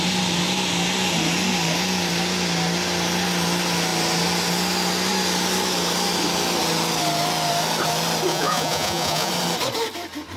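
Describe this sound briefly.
International Harvester 5488 hot farm pulling tractor's diesel engine running hard at a steady pitch under load while pulling the sled.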